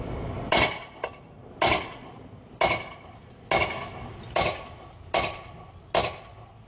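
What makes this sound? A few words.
metal striking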